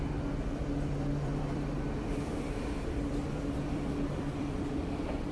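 Suburban electric multiple-unit local train standing at a platform: a steady electrical hum with a low drone that drops away about one and a half seconds in, and a brief hiss about half a second later.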